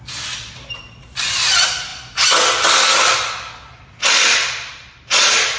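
Cordless drill run in about five short bursts, each starting sharply and tailing off, with a fainter burst near the start.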